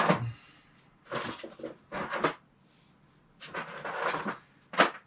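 Rummaging through a small storage box of parts: several short bursts of clattering and rattling, ending in a sharp click near the end.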